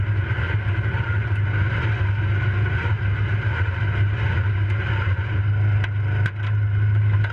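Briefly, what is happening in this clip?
Riding lawnmower engine running steadily under way with a strong, even low hum, over constant rattling and clattering of the mower's body jolting across rough ground.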